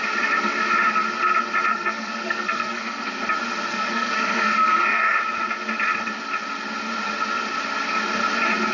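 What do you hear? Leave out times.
Off-road vehicle driving slowly up a sandy dirt trail, picked up by a vehicle-mounted camera. It is a steady running noise with a constant high-pitched hum over rumble, with no deep bass.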